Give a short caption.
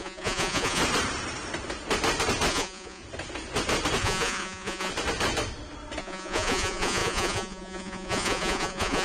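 Freight train wheels clattering over the track as loaded ethanol tank cars roll past.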